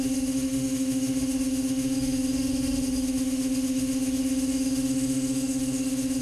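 Multirotor drone's electric motors and propellers running while it hovers: a loud, steady hum held at one even pitch, with a high hiss above it.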